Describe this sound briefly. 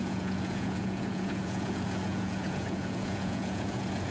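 Kubota DC70 combine harvester's diesel engine running steadily under load as it cuts and threshes rice. A constant low engine hum lies under the even noise of the cutter and threshing drum.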